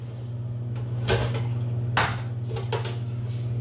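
Metal pots and utensils clanking about three times as cookware is handled, over a steady low hum.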